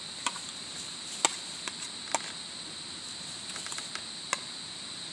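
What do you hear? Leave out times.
A steady, high-pitched drone of insects.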